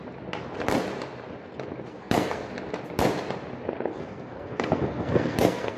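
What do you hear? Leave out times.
Many fireworks and firecrackers going off at once.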